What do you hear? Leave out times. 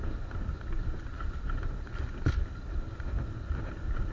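Mountain bike rolling fast over a dirt trail: a steady low rumble of wind and tyre noise on the microphone, broken by scattered knocks and rattles as the bike hits bumps.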